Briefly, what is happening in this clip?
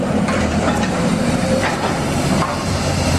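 Hyundai tracked excavator's diesel engine running steadily, with repeated crunches, cracks and knocks as its grab breaks up and drops timber framing and sheet metal from the building.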